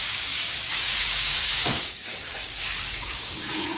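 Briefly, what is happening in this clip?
Shower water spraying in a steady hiss from a hand shower and from an overhead rain shower, as a newly fitted two-inlet diverter is switched between the outlets.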